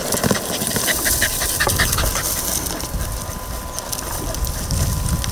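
Hunting dog panting, with scattered light clicks and crackles.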